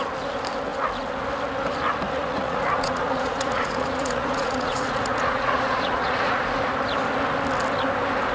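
A swarm of honeybees buzzing steadily around their hives: a dense, even hum, with faint short high chirps scattered over it.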